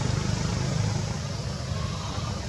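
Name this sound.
vehicle engine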